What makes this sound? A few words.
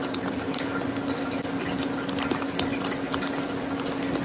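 ornament cap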